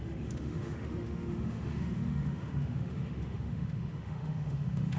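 Steady low engine hum of motor traffic, growing a little louder from about two seconds in, with a short high chirp near the end.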